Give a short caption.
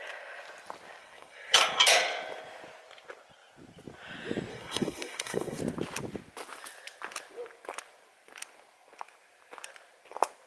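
Footsteps on a gravel track.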